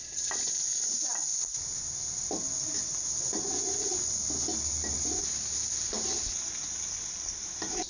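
Chopped onion and garlic sizzling in hot oil in a metal wok, a steady hiss that is loudest in the first two seconds. A metal spatula scrapes and knocks against the wok every second or so as it stirs.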